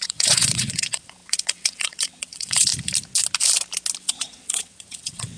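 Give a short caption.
Foil booster-pack wrapper and trading cards being handled.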